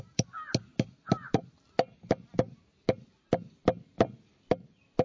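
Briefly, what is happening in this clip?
Hammer blows on a steel drift set in the bore of a John Deere tractor's front wheel hub, knocking out the old bearing parts.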